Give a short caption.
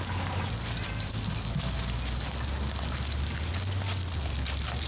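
Fish roe sacs sizzling on a flat stone heated by a wood fire, a steady hiss with a few sharp crackles, over a low steady rumble.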